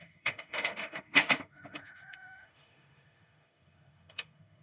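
Knocks and clatter from a mechanical bathroom scale being handled, several sharp knocks in the first second and a half with the loudest about one and a half seconds in. A brief faint high tone follows, and a single click near the end.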